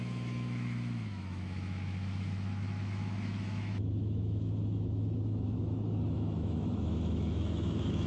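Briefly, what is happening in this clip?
Leopard 2 main battle tanks driving, their V12 diesel engines giving a steady low drone.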